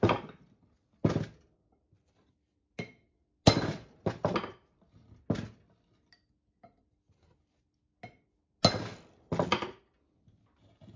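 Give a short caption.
Hand hammer striking a cold chisel set against the bearing on a steel drive axle shaft: sharp, ringing metallic blows in short bursts of two to four.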